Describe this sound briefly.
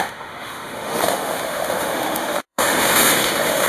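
Skateboard wheels rolling over rough pavement.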